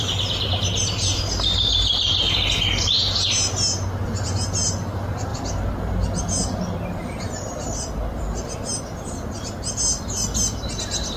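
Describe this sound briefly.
Birds chirping and calling in short repeated phrases, busiest in the first two-thirds, over a steady low hum.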